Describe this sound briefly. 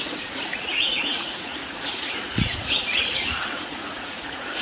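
Wild birds chirping now and then, short scattered calls over a steady background hiss of forest ambience.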